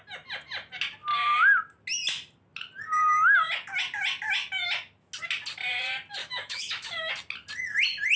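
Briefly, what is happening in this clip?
Rose-ringed (ringneck) parakeets calling: loud, shrill whistled calls that dip and rise in pitch.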